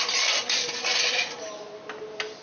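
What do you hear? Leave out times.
Metal scooter engine parts clinking and knocking as they are handled and fitted back together.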